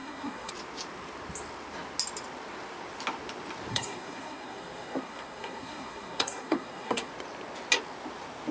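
Light metallic clicks from an Allen key working the clamp bolts that hold a steering arm to its antler as the bolts are unscrewed: scattered, irregular ticks, coming closer together near the end.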